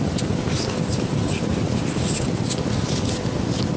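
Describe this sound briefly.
A crochet hook working yarn stitch by stitch: faint, scattered soft clicks and scratches, over a faint steady hum.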